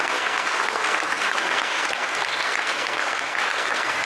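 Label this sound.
applause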